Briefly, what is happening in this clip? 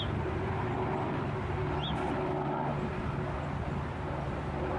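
Outdoor ambience.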